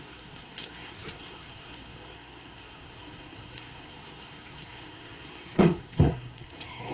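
A tumbler being handled on a paper-covered table: a few light clicks, then two sharp knocks about half a second apart near the end as the cup is set down, followed by soft handling noise.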